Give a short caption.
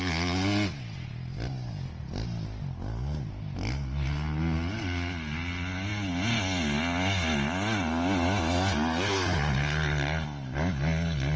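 Motocross dirt bike engine revving hard as the bike rides the track, its pitch rising and falling again and again with throttle and gear changes.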